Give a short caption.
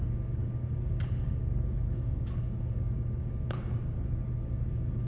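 A bean bag repeatedly tossed up and caught on a table tennis paddle.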